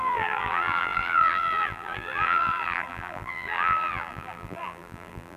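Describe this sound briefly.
High-pitched voices shouting and calling out.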